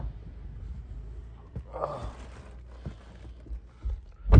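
Maruti Suzuki Brezza's door shutting with a solid, deep thud near the end, after a few light knocks and a rustle as someone gets in.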